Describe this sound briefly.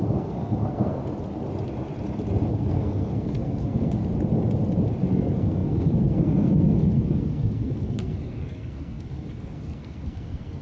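Thunder from a nearby lightning strike.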